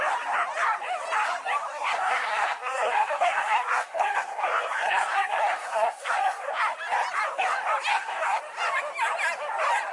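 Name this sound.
dog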